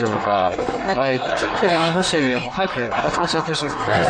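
Speech only: several voices talking over one another, the fight commentary mixed with chatter.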